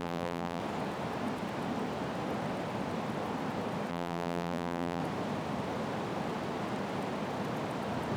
Soundscapes > Nature
Trees blowing in the wind
Recorded with TASCAM DR100mk2 +rode stereo mic.
blowing, breeze, gust, windy